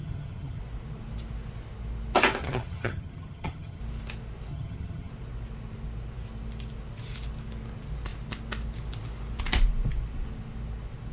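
Scattered clicks and light knocks from trading cards and their packaging being handled on a table, a small cluster about two seconds in and another near the end, over a steady low hum.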